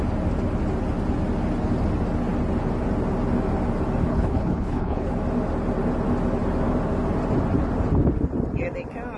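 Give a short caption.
Wind buffeting the phone microphone over idling traffic at an intersection, with the distant drone of ARCA stock cars running on the speedway.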